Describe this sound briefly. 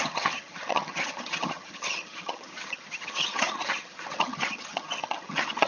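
Battery-powered Cat's Meow cat toy running: an irregular clicking and rattling from its motor-driven wand moving under the fabric cover.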